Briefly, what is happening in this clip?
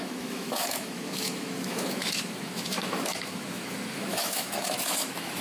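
Irregular short taps and rustles as flat cardboard novelty firecrackers are handled and laid on a concrete floor, over a steady low background hum.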